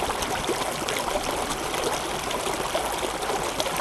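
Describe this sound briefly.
Mountain torrent: fast-flowing stream water rushing steadily.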